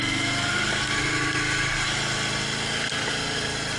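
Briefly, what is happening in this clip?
Quad bike (ATV) engine running at low speed on a muddy track, its pitch rising and falling as the throttle changes.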